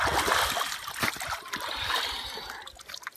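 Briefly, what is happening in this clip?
Ice swimmers gasping and breathing hard in near-freezing water, with water splashing and sloshing in the hole cut in the lake ice.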